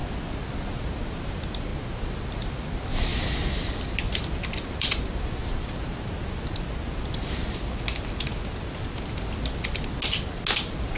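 Sparse computer keyboard keystrokes and mouse clicks, a few at a time with pauses, over a faint steady hiss. The sharpest clicks come about four and a half seconds in and twice near the end. There are short soft rustling noises around three and seven seconds in.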